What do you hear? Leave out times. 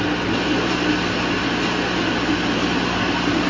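Laser cutter running as it cuts a cherry wood board: a steady mechanical hum and whir at an even level, with no distinct clicks or changes.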